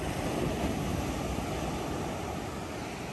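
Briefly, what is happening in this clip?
Ocean surf breaking and washing up a sandy beach.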